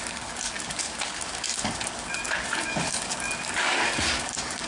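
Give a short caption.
A burning car crackling, with irregular sharp pops and snaps.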